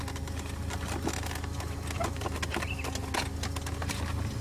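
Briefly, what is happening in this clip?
1990 BMW 318i's engine idling steadily, with a low, even hum, overlaid by scattered short clicks and knocks.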